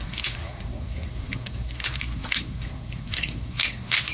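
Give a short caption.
Plastic Rubik's cube being turned by hand.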